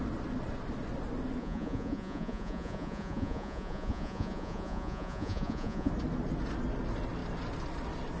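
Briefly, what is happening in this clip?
Helicopter in low-level flight heard from inside the cabin through an open door: the engines and rotor run at a steady drone, with a steady high whine over it.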